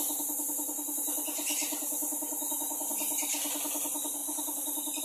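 Compressed-air paint spray gun hissing steadily as it sprays red paint onto a car body, over the pulsing hum of an air compressor running. The hiss drops away near the end as the trigger is eased.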